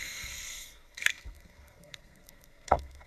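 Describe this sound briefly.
Scuba diver breathing through a regulator underwater.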